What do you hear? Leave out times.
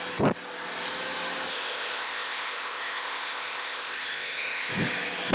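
Handheld hair dryer blowing steadily, with a steady hum under the rush of air.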